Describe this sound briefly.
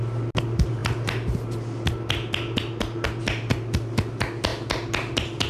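Massage percussion.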